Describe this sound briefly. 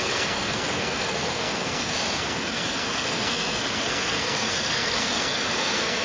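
Double-stack container and trailer cars of a CSX intermodal freight train rolling past: a steady, loud rumble and clatter of steel wheels on rail.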